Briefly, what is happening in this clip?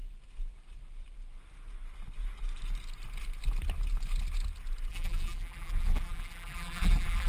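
Wind buffeting the microphone of a helmet-mounted camera on a fast downhill mountain-bike run, with rattles and knocks from the bike as it hits bumps on the dirt trail.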